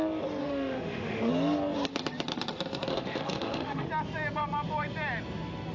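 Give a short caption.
Dodge Charger SRT8's Hemi V8 held on a two-step launch limiter: a few separate revs.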